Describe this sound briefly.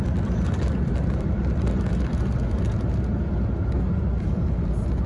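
Inside the cabin of an Airbus A350-1000 rolling out on the runway just after touchdown, spoilers raised: a loud, steady low rumble of the Rolls-Royce Trent XWB engines, airflow and wheels as the airliner slows down.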